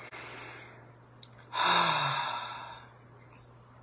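A woman's deep breathing: a breath drawn in, then about two seconds in a long audible sigh out, with a faint trace of voice dropping in pitch as it fades.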